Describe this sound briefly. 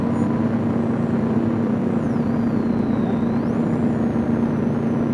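Patrol car's engine and cabin noise: a steady droning hum with a constant mid-pitched tone over a rushing haze, heard from inside the car.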